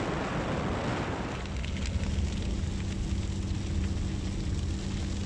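Moving vehicle: wind rushing over the microphone for the first second or so, then the steady hum and road noise of the vehicle driving, heard from inside the cab.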